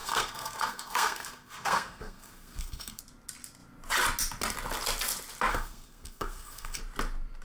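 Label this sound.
card pack wrapper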